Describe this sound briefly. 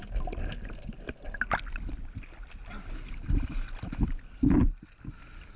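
Choppy sea water sloshing and splashing around a snorkeling spearfisher at the surface, with irregular sharp splashes.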